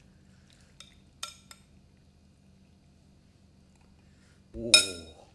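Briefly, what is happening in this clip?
A metal spoon clinks and scrapes against a ceramic bowl as tteokbokki in sauce is tipped out onto a plate of pasta.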